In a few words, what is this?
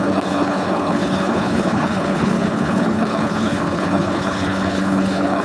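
hammer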